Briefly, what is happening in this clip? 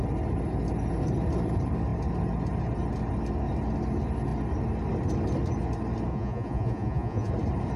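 A motor vehicle driving along a highway, a steady mix of engine and tyre noise.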